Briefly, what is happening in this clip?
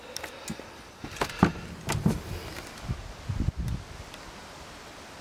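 Outdoor ambience: wind buffeting the camera microphone in irregular low gusts over a steady rustling hiss, with a few sharp clicks scattered through it.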